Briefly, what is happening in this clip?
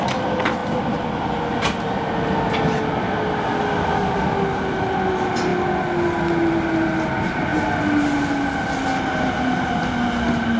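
Refurbished E217-series electric train heard from inside a motor car.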